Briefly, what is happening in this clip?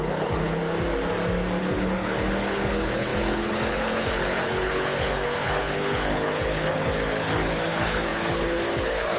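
Mercedes C 63 AMG's 6.2-litre V8 under full throttle on a roller dynamometer, its revs climbing slowly through a long single-gear power pull.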